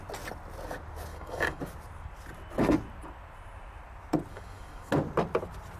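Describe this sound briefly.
Scattered sharp clicks and knocks of hand tools and small metal parts being handled while working on a mower's drive housing.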